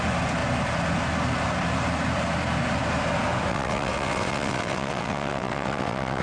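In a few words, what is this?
rice mill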